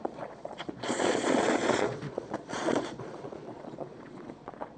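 A person slurping spicy instant noodles, with one long slurp about a second in and a shorter one near the middle, and wet chewing and small clicks between.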